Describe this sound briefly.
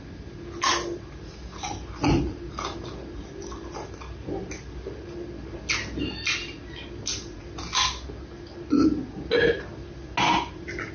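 Mouth sounds of chewing unripe sapodilla: short wet smacks and clicks at irregular intervals.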